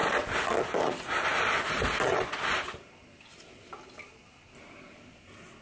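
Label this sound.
paper towel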